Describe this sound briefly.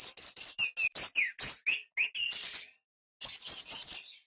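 Brown-chested jungle flycatcher singing loudly: quick runs of chirps and whistled notes sliding up and down, mixed with a few harsher notes, in short phrases broken by brief pauses.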